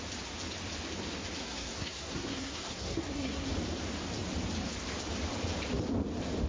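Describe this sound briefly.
Heavy, loud thunderstorm rain pouring down steadily, with thunder rumbling low underneath.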